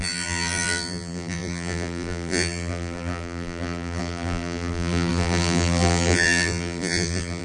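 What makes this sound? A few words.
train wheels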